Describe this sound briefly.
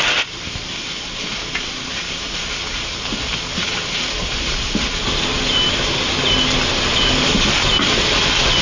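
Minced snail meat and herbs sizzling in a cast-iron wok, with scattered clicks.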